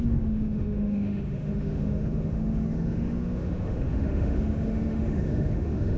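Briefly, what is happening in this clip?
Yamaha R3's 321 cc parallel-twin engine running hard at high revs. Its pitch rises and falls several times with throttle and gear changes, under heavy wind rush on the microphone.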